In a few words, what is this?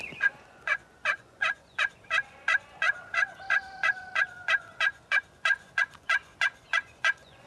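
turkey call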